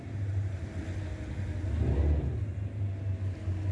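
Gillnet boat's engine running steadily at low speed, a low hum that swells briefly about halfway through.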